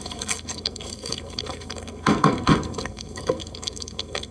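Wooden spoon stirring chunks of curried mutton in a pot, with scattered small clicks and three sharp knocks close together about halfway through.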